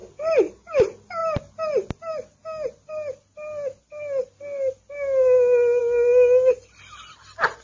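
Husky-type puppy howling: a quick string of short yelping calls that drop in pitch, about three a second, then one long steady howl held for a second and a half. A loud burst of noise comes right at the end.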